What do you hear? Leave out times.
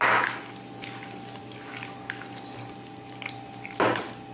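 A hand squishing and kneading thick, sticky bonda batter in a glass bowl.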